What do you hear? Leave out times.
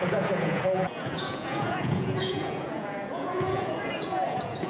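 Basketball bouncing on a hardwood gym floor during live play, amid indistinct calls and voices of players and spectators.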